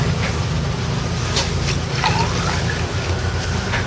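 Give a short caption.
Water trickling from a cup into a narrow test tube as it is filled, the pitch of the filling rising faintly as the tube fills.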